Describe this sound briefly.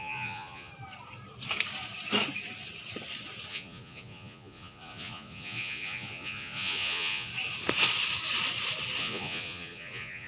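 Roosters crowing and chickens clucking, over the rustle of palm fronds and a plastic bag as betel nuts are picked by hand.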